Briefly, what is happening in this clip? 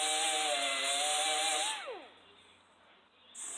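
Die grinder grinding rust off the steel deck of a brush-hog mower, its whine wavering in pitch as it bites into the metal.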